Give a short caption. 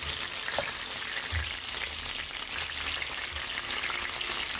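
Pieces of smoked chicken frying in hot oil in a pan: a steady sizzle thick with fine crackling spatters.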